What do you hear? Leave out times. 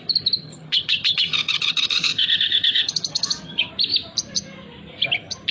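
Male black-browed reed warbler singing: long phrases of rapid notes run together, broken by short pauses.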